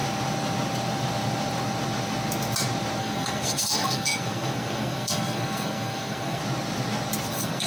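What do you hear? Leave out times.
A long steel ladle clinking and scraping against an iron karahi.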